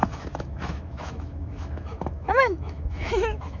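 Golden retriever whining: two short, high-pitched whines that rise and fall in pitch, about two and a half and three and a quarter seconds in.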